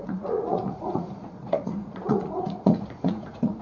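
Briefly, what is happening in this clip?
Fresh engine oil glugging as it is poured from a plastic oil bottle into a plastic jug.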